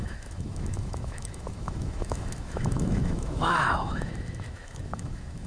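Footsteps crunching through fresh snow at a walking pace, with one short vocal sound a little past the middle.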